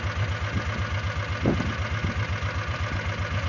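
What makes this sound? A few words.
car engine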